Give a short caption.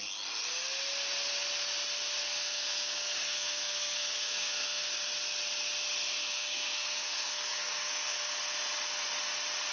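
Narex EBU 125-6 angle grinder running free with no load, a steady whine.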